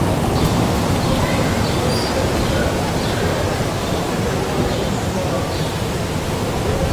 Rue de l'Avenir, Molenbeek-Saint-Jean, Belgique - Après l'école
Avec mon Zoom H8
Brussel-Hoofdstad - Bruxelles-Capitale, Région de Bruxelles-Capitale - Brussels Hoofdstedelijk Gewest, België / Belgique / Belgien, 4 July, 12:45